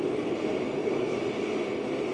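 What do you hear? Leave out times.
Steady running noise inside a passenger train carriage: an even rumble with a faint high whine above it.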